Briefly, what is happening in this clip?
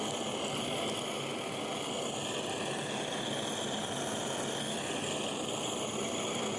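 Handheld gas burner torch running steadily with a constant flame roar, searing salted fish skin; the tone shifts slightly as the nozzle is moved.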